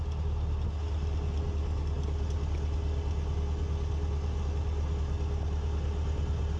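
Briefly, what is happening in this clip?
Ford Model T's four-cylinder flathead engine running as the car drives along, heard from the open cab as a steady deep drone with road and wind noise.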